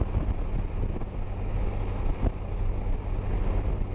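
Honda Gold Wing's flat-six engine running at a steady cruise, with wind rushing over the microphone.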